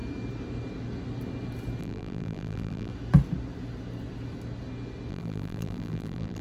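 Steady low hum of room noise, broken about halfway through by one sharp knock, with a smaller knock right after.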